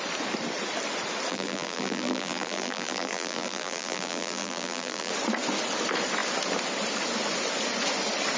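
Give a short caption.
Fast, choppy river water rushing and splashing around a wooden raft.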